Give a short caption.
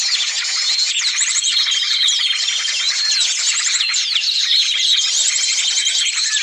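A bird-lure (pikat) recording of a noisy flock of small songbirds: a dense, unbroken chatter of chirps and trills.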